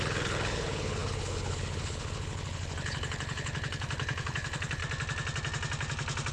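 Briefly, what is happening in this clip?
Pasquali walking tractor's engine running steadily under load while its rotary tiller churns the soil.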